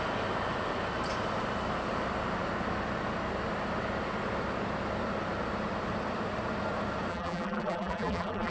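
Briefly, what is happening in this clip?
Trains running in a railway station.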